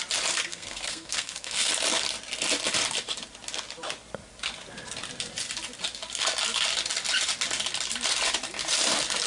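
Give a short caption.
Foil trading-card pack wrappers being torn open and crinkled by hand, in irregular bursts of crackling.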